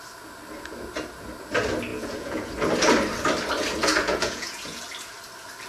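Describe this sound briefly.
Dishes being washed by hand in a sink.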